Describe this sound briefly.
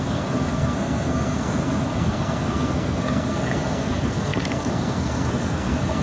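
Steady cabin noise of an Embraer ERJ-145 in its climb: the drone of its rear-mounted Rolls-Royce AE3007 turbofans and the rush of air.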